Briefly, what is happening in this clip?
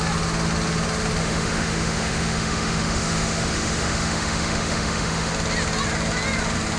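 Gasoline-powered balloon inflator fans running steadily with a constant engine drone.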